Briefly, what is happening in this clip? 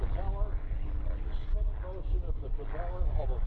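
Propeller engine of an Extra 330SC aerobatic plane droning overhead.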